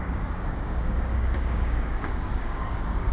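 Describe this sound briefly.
Steady city road traffic, cars' tyres and engines going by on a multi-lane road.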